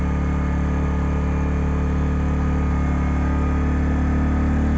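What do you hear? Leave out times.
Bajaj Platina's single-cylinder DTS-i engine running at a loud, raised idle on a cold start, held up by its automatic choke.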